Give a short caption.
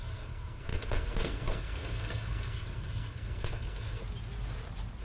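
Punches landing on a punching bag.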